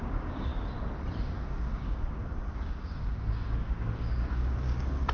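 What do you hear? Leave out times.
Audi SQ8's 4.0-litre V8 idling, a steady low rumble from the quad exhaust tips.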